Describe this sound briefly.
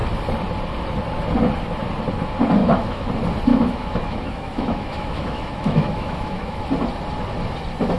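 Nankai electric train running, heard from inside the front car: a steady rumble of wheels on rail with a faint steady whine and scattered low knocks.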